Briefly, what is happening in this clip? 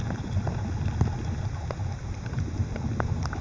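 Underwater sound picked up by a compact camera sealed in a plastic bag.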